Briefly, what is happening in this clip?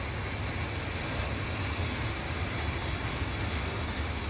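Freight train's wagons rolling past close by.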